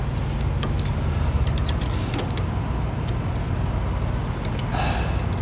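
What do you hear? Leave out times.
Scattered light clicks and small metallic rattles of hands working a makeshift wrap onto an exhaust pipe, over a steady low hum.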